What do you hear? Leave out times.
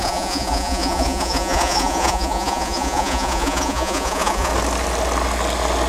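Miniature Nn3 model train running: the tiny motors in the brass locomotives give a steady high whine that wavers slightly in pitch.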